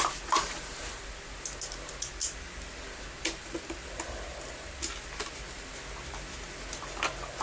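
Scattered light clicks and taps of a screw and plastic parts being handled and fitted into a Dyson DC50 vacuum's plastic housing, the sharpest click under half a second in and a small cluster around one and a half seconds in.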